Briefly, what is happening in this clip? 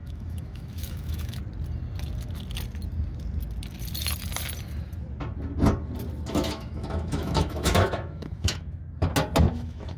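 Irregular clicks, knocks and light metallic jangling of objects being handled.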